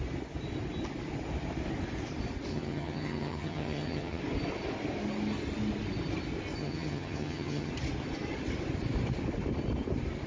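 Street traffic noise: a steady low rumble of passing motorbikes, with a few faint brief higher tones over it.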